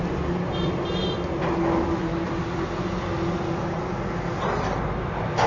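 Vehicle engine running steadily, heard from inside a car, with a couple of short knocks near the end.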